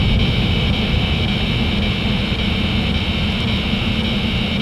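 Steady low rumble of interstate traffic, with a steady high-pitched chorus of evening insects singing over it.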